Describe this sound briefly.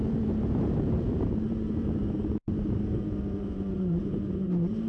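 Datsun 510 race car's four-cylinder engine running hard in fifth gear, heard from inside the cockpit, its pitch sagging and climbing again several times as the throttle is eased and reapplied through the corners.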